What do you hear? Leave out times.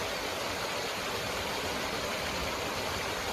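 Water pouring over a small rocky cascade into a stream pool.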